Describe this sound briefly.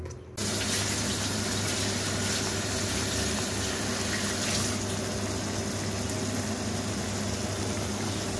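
Chopped tomatoes and green peppers simmering and sizzling in oil in a frying pan.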